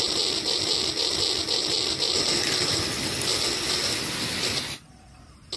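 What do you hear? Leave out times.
Rail King remote-control toy train running, its small motor and plastic gears whirring with a fast, even ticking.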